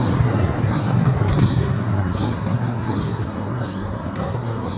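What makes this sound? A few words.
bird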